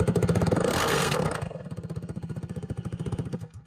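KTM RC 390's single-cylinder engine running with its underbelly stock silencer removed, very loud, with a rapid pulsing exhaust beat. There is a brief rev about a second in, then it runs on quieter and cuts off suddenly near the end.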